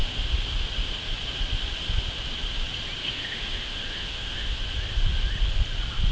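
Outdoor bush ambience: wind buffeting the microphone in uneven low gusts, strongest near the end, over a steady high insect hiss, with a few faint, brief bird chirps in the middle.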